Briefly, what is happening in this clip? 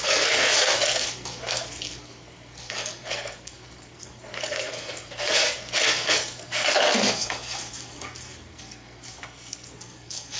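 Crispy fried onions shaken from their canister and pattering onto a casserole in a glass baking dish: dry, irregular rattling.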